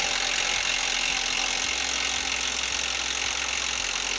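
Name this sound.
machine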